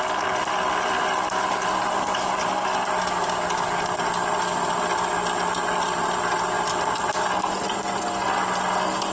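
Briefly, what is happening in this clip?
Small model horizontal steam engine running on the bench: a steady hiss with light mechanical ticking from its valve gear and the odd sharper click.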